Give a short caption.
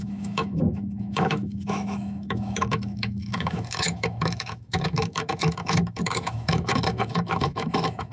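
Abrasive rubbing and scraping on the rusty steel of an old adjustable wrench during rust removal, broken by sharp metallic clicks and knocks as parts are handled.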